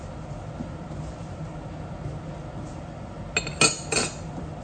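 A metal kitchen utensil clinking sharply against a cooking pot three times, over a steady low rumble.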